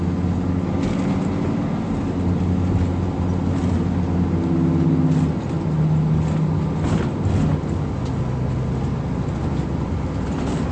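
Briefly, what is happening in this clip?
A Ford shuttle bus's engine idles, heard from inside the cabin.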